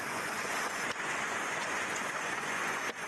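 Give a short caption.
Heavy rain falling steadily on forest foliage, an even, unbroken hiss.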